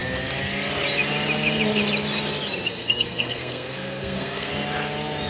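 A distant engine drones steadily with a low, even hum. A brief gust of wind hits the microphone at the very start, and a bird chirps a few times about one and a half seconds in.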